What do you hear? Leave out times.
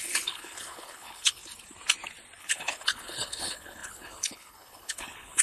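Close-miked eating sounds: wet chewing and lip smacks over mouthfuls of rice and egg curry.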